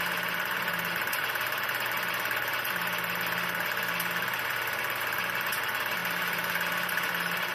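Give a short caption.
Film projector running: a steady mechanical whir and hiss.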